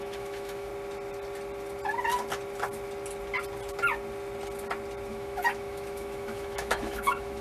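Domestic cat giving short, high chirps and mews while chasing a wand toy, about six of them starting some one and a half seconds in, over a steady hum.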